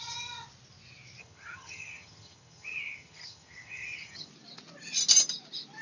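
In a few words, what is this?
birds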